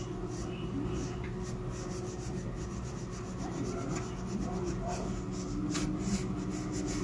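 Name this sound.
handling noise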